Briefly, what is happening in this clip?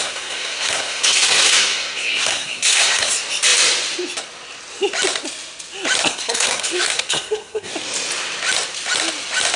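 Airsoft guns firing: sharp snapping shots, some single and some in quick bursts.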